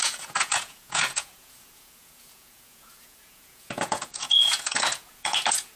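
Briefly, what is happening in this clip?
Sharp clicks and crackles of boiled crab shells being broken and picked apart by hand, with shell pieces rattling against aluminium foil pans. They come in quick clusters.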